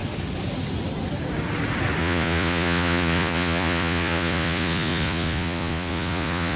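Small ocean waves breaking and washing up on a sandy beach: a steady rush of surf that swells as each wave breaks, about two seconds in and again later.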